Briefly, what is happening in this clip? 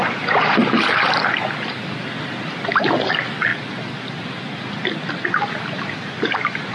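Kayak paddle strokes: water trickling and dripping off the paddle blades with small splashes, swelling with each stroke several times.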